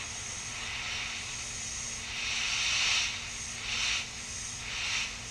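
Airbrush spraying paint: a steady hiss of air that swells and eases a few times and cuts off suddenly near the end.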